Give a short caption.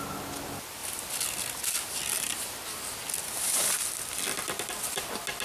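Scattered handling sounds from logs on a pole frame.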